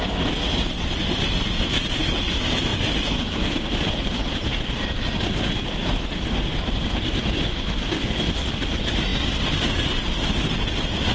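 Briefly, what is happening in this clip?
Freight cars of a passing freight train rolling by close up: a steady rumble of steel wheels on the rails with a constant high-pitched hiss.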